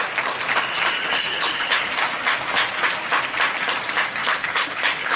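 Many people clapping from apartment balconies across a street: steady massed applause. A thin, steady high tone sounds for about a second near the start.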